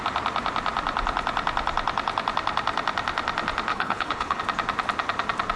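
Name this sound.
ticking signal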